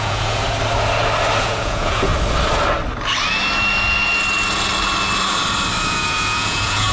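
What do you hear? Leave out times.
Cordless compact cut-off tool with a small abrasive wheel cutting rusted truck steel.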